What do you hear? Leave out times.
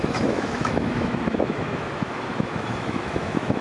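Toyota 42-5GG18 forklift's LP-gas engine running as the truck drives around.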